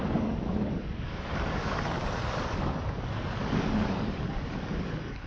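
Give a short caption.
Wind buffeting the camera's microphone while travelling fast down a groomed ski slope, a loud, steady rush with a few short lulls. The hiss of sliding on packed snow runs beneath it.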